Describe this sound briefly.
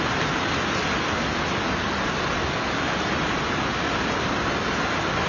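Steady rushing of a flooded river's water, one even wash of noise with no breaks or changes.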